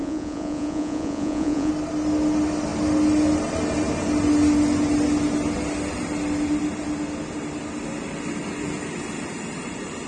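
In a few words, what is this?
train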